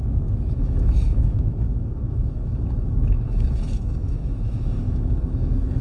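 Steady low rumble of a vehicle driving slowly, engine and road noise heard from inside the cab.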